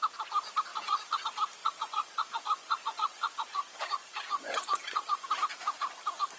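Chukar partridge calling, a fast even run of short clucking notes, about six a second, that stops about six and a half seconds in. A single sharp click follows shortly after.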